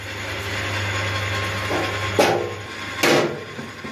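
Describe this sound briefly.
Metal lathe running: a steady motor and drive hum as the chuck turns a steel workpiece.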